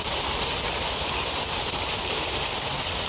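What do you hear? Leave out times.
Steady rain falling.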